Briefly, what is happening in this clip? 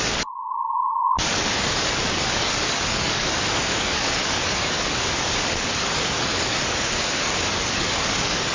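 Steady static hiss from an RTL-SDR dongle receiver (RTL2832U + R820T2) with no station coming through.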